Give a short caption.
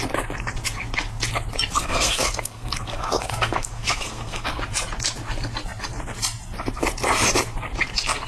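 Close-miked chewing and biting of soy-braised forest frog held in the fingers, a dense run of irregular wet smacks and small crunchy clicks as the meat is bitten and worked off the small bones, over a steady low hum.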